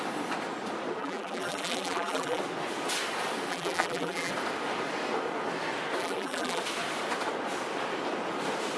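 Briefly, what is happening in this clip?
Sawmill log-handling conveyors running: a steady loud mechanical din with frequent clattering knocks of logs and chains on steel.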